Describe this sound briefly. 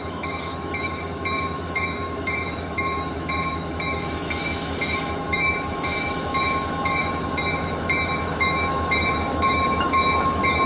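EMD diesel freight locomotives with two-stroke engines approach, the low engine drone growing steadily louder.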